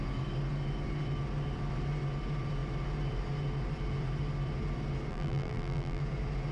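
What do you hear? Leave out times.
Ursus 1224 tractor's six-cylinder diesel engine running steadily at road speed, heard from inside the cab, with an even, unchanging engine note.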